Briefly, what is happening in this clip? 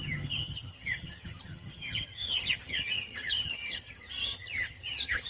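A chorus of many birds chirping and singing together: a dense stream of short, high, downward-sliding chirps and whistles.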